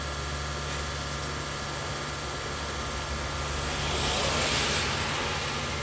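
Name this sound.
machine hum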